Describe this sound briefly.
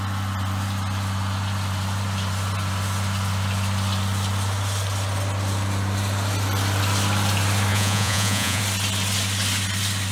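John Deere 4250 tractor's six-cylinder diesel engine running at a steady pitch while pulling a chain harrow, growing louder as the tractor approaches.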